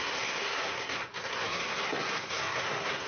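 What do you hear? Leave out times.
Dry Cap'n Crunch cereal and its plastic bag liner being handled.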